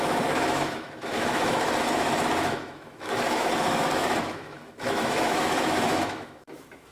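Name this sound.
sewing machine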